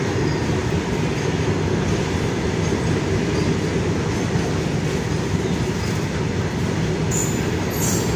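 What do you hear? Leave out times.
A long freight train of open goods wagons passing close by at speed: a steady loud rumble and rattle of wheels running over the rails.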